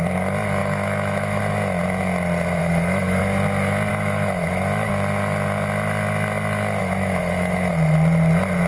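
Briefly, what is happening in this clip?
Yamaha YZ250F four-stroke single-cylinder dirt bike engine running under load, its pitch dipping and climbing again and again as the throttle is eased off and reopened.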